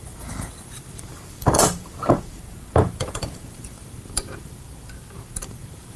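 A few short metal clicks and taps from an Allen key and pliers being handled against a washer motor's pulley while its set screw is tightened: three louder ones about two to three seconds in, then a few fainter ticks.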